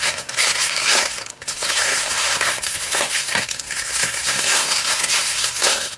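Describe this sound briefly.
A hand wire whisk beating whipped cream in a glass bowl.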